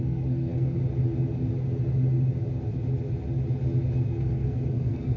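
Airliner engines heard from inside the cabin while the plane taxis: a steady, loud, low drone with a strong hum.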